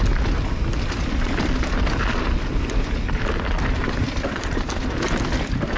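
Mountain bike riding down a loose dirt trail: tyres crunching over dirt and stones with frequent short rattles and knocks from the bike, and wind rumbling on the microphone.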